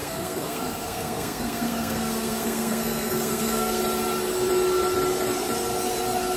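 PE pipe extrusion line running: a steady machine hum from its electric motors and water and vacuum pumps, with a few held tones over a wash of noise.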